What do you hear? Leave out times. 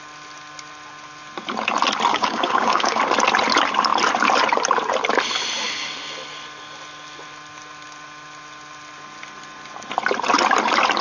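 Scuba diver breathing through a regulator.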